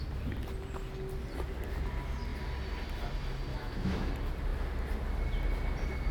start at former Hotel Francia where Walter Benjamin suicided on September 26th 1940, staircases, Plaça Major, church (closed), station from the entry tunnel, station hall, on railways new and old, market, carre Escultor Mares, Career de La Barca.
Portbou, Girona, Spain, September 2017